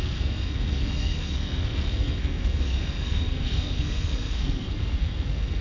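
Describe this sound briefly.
Freight train of rock-carrying hopper cars rolling past: a steady, loud low rumble of steel wheels on rail, with faint high wheel squeals now and then.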